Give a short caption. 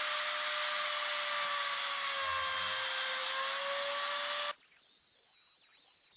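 Katsu compact router running with a grooving bit as it cuts a groove along a wooden board.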